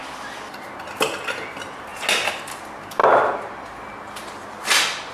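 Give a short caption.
Hand tools and small objects knocking and clinking on a wooden workbench.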